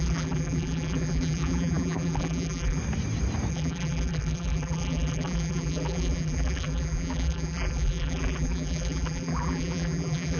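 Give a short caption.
Night insects trilling steadily, a high even drone, over the low rumble of a phone carried by someone walking along a road.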